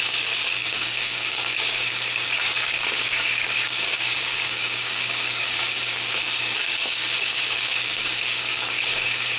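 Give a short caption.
Steady sizzling hiss with scattered crackles and pops, like food frying in a hot pan.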